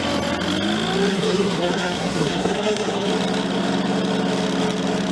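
International Harvester Cub Lo-Boy tractor engine running. About half a second in its pitch rises as it is throttled up, and it then holds a steady higher speed.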